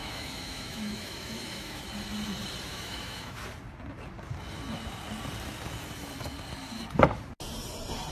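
Japanese wooden hand plane (kanna) shaving a long, thin continuous curl off a wooden board: a steady hiss of the blade cutting the wood, dipping briefly a little after halfway and then going on. Near the end there is one sharp knock, followed by an abrupt cut-off.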